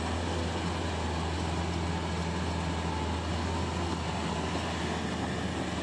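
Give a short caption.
Bobcat S530 skid steer loader's diesel engine running steadily as the machine drives over gravel.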